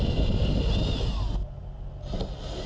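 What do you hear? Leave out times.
Ryobi cordless driver running with a long extension bit, backing out trim-panel screws.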